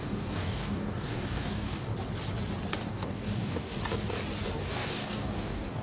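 Soft rustling of a cloth jacket as it is laid and tucked over a person lying in a hospital bed, with a few small clicks, over a steady low hum.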